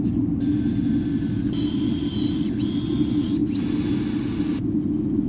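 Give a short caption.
Cordless drill running steadily with a low hum while its bit bores a small hole in a copper fitting.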